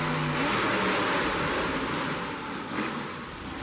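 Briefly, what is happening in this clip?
Monster truck engine revving hard in repeated surges.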